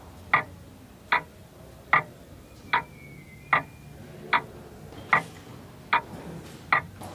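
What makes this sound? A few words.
clock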